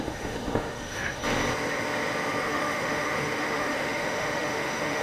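3D printer's extruder motor and hot-end fan running steadily as filament is purged from the nozzle: a hum and hiss with faint level whining tones that starts about a second in, after a few soft clicks.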